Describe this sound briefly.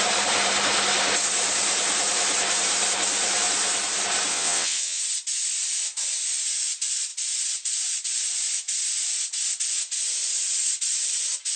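Sandpaper rubbing back and forth over a motorcycle frame, wet-sanding the old paint off the tubes in a run of short edited stretches.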